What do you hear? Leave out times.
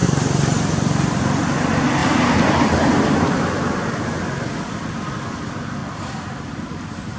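Motor vehicle driving past.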